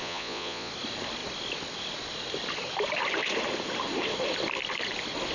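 Paddle strokes and water sloshing around a small rowing boat. A few sharp knocks and splashes come between about two and a half and four and a half seconds in.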